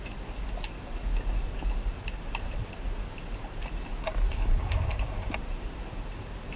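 Underwater sound picked up through a camera housing as a diver swims over a rocky reef: a steady low rush of water with scattered sharp clicks, which bunch together and grow louder about four seconds in.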